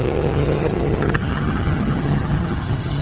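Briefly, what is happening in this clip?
Wind buffeting the microphone while riding an electric skateboard down the street, a steady rumble.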